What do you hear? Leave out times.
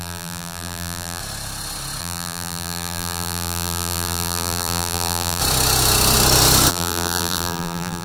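Single-cylinder Predator 212 engine driving a snowmobile. It grows fainter as the sled rides away, louder as it returns.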